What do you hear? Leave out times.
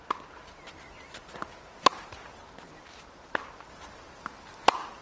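Tennis balls struck by rackets and bouncing on an outdoor hard court during a rally: sharp pocks at irregular intervals.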